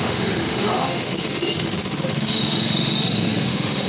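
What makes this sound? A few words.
traffic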